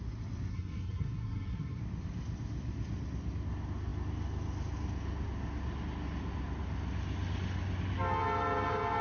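Low rumble of an approaching diesel freight train, slowly growing. About eight seconds in, the lead locomotive's Nathan P5 horn starts blowing, a loud chord of several notes held steady.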